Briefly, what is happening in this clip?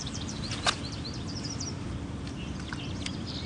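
Small birds chirping and trilling over a steady outdoor background.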